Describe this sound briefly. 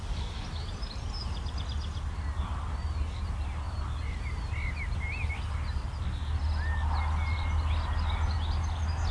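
Birds singing over the low rumble of a distant steam locomotive and its train working toward the listener.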